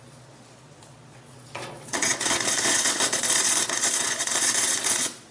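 MIG welder arc crackling as it runs a bead on a sheet-metal fender joint: a brief start about one and a half seconds in, then a steady crackle for about three seconds that cuts off sharply. A low steady hum sits underneath before and after.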